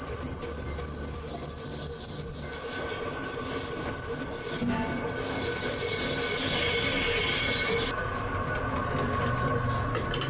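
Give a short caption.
Lathe machining a truck brake drum.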